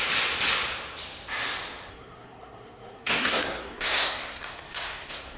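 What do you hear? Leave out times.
Airsoft gunfire in a large warehouse hall.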